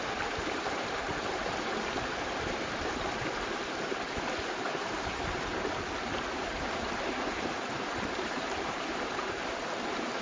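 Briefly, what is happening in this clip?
Shallow mountain creek rippling and splashing over boulders in small rapids, a steady rushing and gurgling of water.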